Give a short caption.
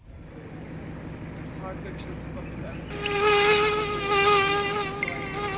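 Insects calling steadily with a high, continuous shrill.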